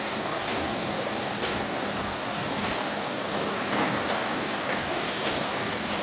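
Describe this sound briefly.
Muddy storm floodwater rushing over pavement, with rain falling: a steady rush that grows a little louder as it goes on.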